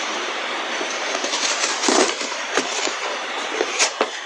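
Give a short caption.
Cardboard box being torn open by hand, a handful of short sharp rips of the cardboard and tape. Under them runs a steady hiss of background noise, which comes in through the house's sheet-metal roof.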